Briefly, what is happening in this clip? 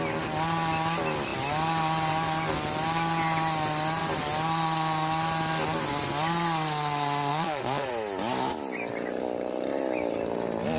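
Two-stroke chainsaw held at full throttle at a steady high pitch as it cuts into a kikar (acacia) branch.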